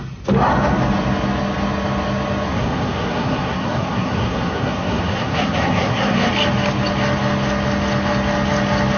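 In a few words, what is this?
lathe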